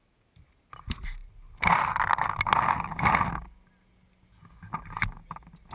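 Handling noise from a camera mounted on a paintball marker as the marker is picked up and moved: rough rubbing and scraping against the microphone in two loud stretches, the first about half a second in and lasting some three seconds, the second shorter near the end.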